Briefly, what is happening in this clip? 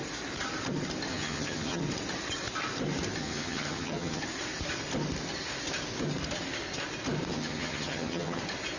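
Automatic tinplate sheet feeder running through its cycle.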